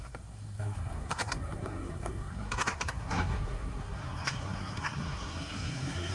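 Sharp clicks and knocks, a handful spread through, as a dash-kit side bracket is fitted onto a double-DIN car radio, over a steady low rumble.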